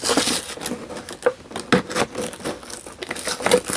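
Action-figure box being handled and opened: tearing and crinkling of the packaging, with sharp snaps about two seconds in and near the end.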